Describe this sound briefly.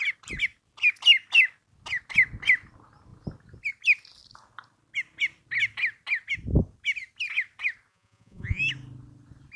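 Ducklings peeping.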